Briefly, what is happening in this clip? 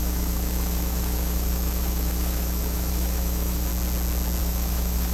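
Steady electrical mains hum over a constant hiss, with a thin high whine above it. Nothing else stands out.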